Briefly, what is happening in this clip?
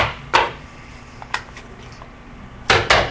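Sharp taps and clicks from handling trading card packs and a box on a table.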